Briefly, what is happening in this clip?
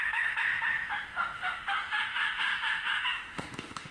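Turkey gobbling.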